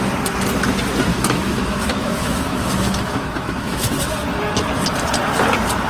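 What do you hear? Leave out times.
City street traffic rumble.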